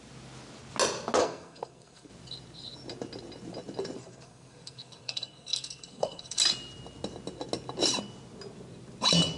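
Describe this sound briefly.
Metallic clinks and knocks as the aluminium cylinder assembly of a Honda GXV530 overhead-cam twin is worked loose and pulled off the crankcase.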